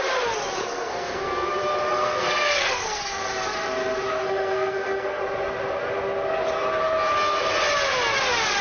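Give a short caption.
CART Champ Car race cars with turbocharged V8 engines passing at speed one after another, each high engine note dropping in pitch as it goes by, over a steady engine drone.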